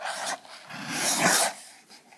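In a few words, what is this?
fountain pen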